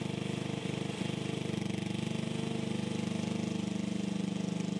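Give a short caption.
1980 Montgomery Ward lawn tractor's 10 hp Briggs & Stratton single-cylinder engine running steadily as the tractor is driven across the lawn.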